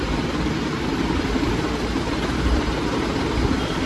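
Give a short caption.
Steady low background rumble and hiss.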